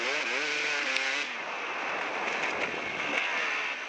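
KTM 380 two-stroke dirt bike engine revving up and down on the throttle, then easing off about one and a half seconds in, when a steady rushing noise takes over and the engine note sinks low.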